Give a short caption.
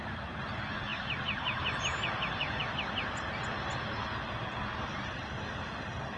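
Intermodal freight train rolling past with a steady rumble of wheels on rails.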